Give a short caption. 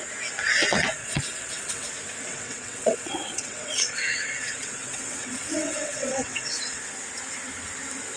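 Asian honey bees (Apis cerana) humming faintly and steadily.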